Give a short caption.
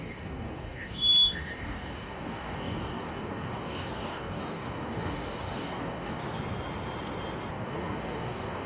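Tropical forest ambience: short high wildlife chirps and whistles.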